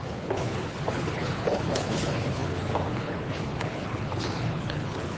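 Steady low rumble of room noise with faint, indistinct voices.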